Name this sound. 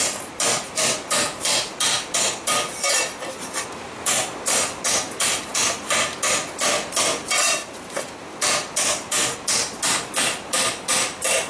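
hammer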